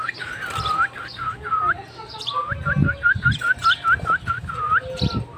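A person whistling a long run of short swooping notes, each dipping and rising again, slower at first and quicker in the middle.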